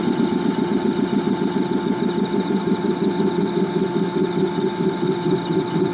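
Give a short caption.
Parked JR Kyushu 415 series electric train humming during early-morning start-up, its onboard machinery giving a steady hum with high whining tones.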